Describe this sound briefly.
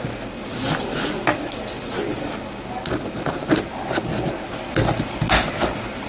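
Scattered small clicks and knocks of puzzle-cube pieces being handled and pressed into a partly taken-apart cube.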